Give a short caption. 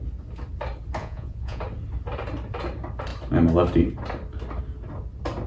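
Light plastic clicks, taps and rattles of hands working at a toy Stormtrooper helmet's battery compartment while it is opened to take AA-size batteries.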